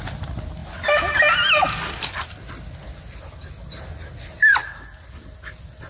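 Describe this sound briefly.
Petit Basset Griffon Vendéen hounds giving tongue while hunting a rabbit.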